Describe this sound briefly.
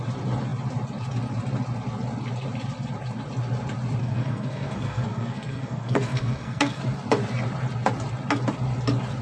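Pork ribs simmering in sauce in an uncovered pot on a gas stove.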